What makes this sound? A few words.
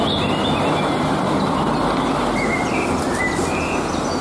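traffic and brook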